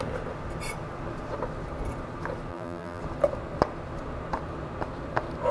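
Cleaver knocking and scraping on a cutting board while cutting up soft cooked meat: about ten light, irregular taps.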